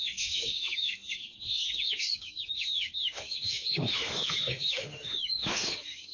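Chicks peeping, many rapid high cheeps that fall in pitch and overlap continuously. A couple of knocks from handling come about four and six seconds in.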